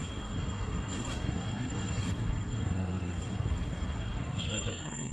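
Steady rumble of street traffic with engines running past. A short high tone sounds about four and a half seconds in.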